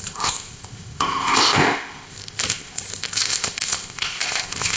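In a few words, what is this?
plastic wrap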